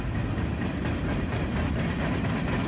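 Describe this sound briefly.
Freight train of boxcars and flatcars rolling past close by: a steady rumble of steel wheels on rail with a dense clatter of wheel clicks.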